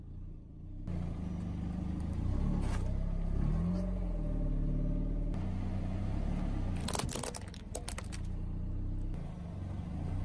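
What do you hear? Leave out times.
Car engine running as the car rolls slowly, its tyre crushing a series of objects.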